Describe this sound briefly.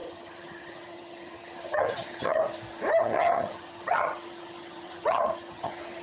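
Vacuum cleaner running with a steady hum while an Alaskan Malamute vocalizes at it in repeated short bursts.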